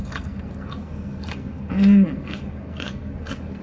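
A galah's beak crunching and clicking on food, a string of small sharp clicks every third to half second. About halfway through comes a short low hummed note, the loudest sound.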